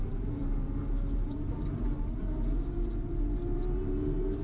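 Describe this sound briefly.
CAT loader's diesel engine running steadily under working load while clearing snow.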